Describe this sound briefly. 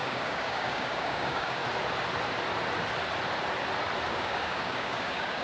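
Model freight train of container wagons rolling along the track.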